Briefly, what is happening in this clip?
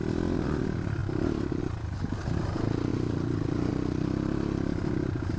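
Dirt bike engine running while being ridden, heard from on board. The note holds mostly steady, with a few brief dips as the throttle eases.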